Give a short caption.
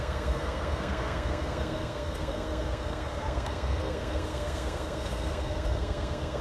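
Steady low rumble with a constant faint hum, like an engine running nearby, and a few sharp clicks.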